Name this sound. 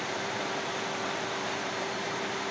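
printing machine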